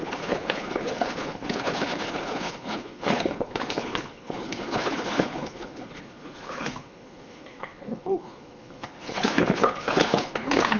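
Paper flour bag crinkling and flour being scooped out and poured into a mixing bowl: a run of rustles and scrapes that eases off about six and a half seconds in, then picks up again.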